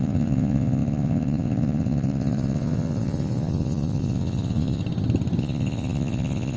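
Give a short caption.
An engine running steadily.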